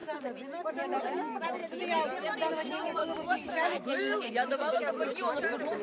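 A crowd of people talking over one another: overlapping, indistinct chatter of several voices at once.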